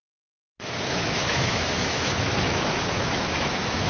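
Hail mixed with rain falling steadily on pavement and lawn, an even hiss that starts abruptly just under a second in.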